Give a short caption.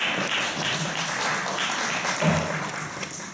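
Audience applauding.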